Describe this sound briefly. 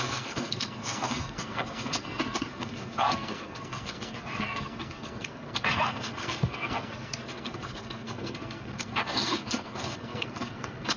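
Close-miked eating of braised sheep head meat: wet chewing and mouth smacks, mixed with meat being torn apart by gloved hands.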